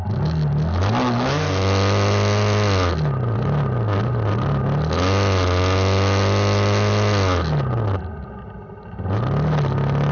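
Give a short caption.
Honda CBR125's single-cylinder four-stroke engine accelerating through the gears, its pitch climbing and dropping back at each shift, over a rush of wind.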